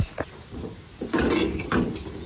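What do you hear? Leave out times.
Metal spoon stirring and scraping dry-roasting rice in a metal wok, with irregular scrapes and clicks of the grains rattling against the pan.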